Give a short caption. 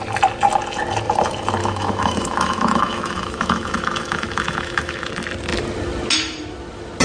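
Hot water poured from a stovetop kettle into a ceramic mug over a tea bag, the pitch of the filling rising as the mug fills.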